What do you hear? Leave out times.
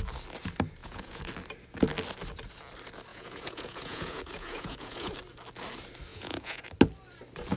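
Padded boxing gloves rubbing and rustling against each other and a Rubik's cube as the cube is clumsily turned, with scattered clicks and knocks from the cube's layers and the gloves.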